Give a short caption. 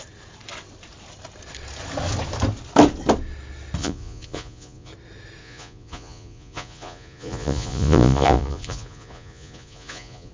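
Scattered knocks and clatter of things being handled on a wooden workbench.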